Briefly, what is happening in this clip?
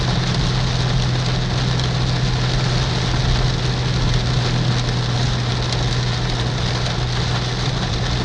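Heavy rain hammering on a car's windshield and roof, heard from inside the cabin as a loud, steady hiss, with wet-road tyre noise.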